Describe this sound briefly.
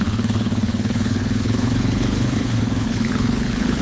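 Suzuki KingQuad 700 ATV's single-cylinder engine running under way, its note rising and falling with the throttle, with mud and water splashing under the tyres through the puddles.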